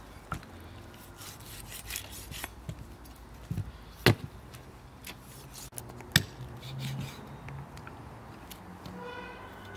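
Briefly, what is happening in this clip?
Large kitchen knife cutting raw poultry on a wooden chopping block: about five sharp knocks of the blade striking the wood, spread out, with quieter cutting and scraping between them.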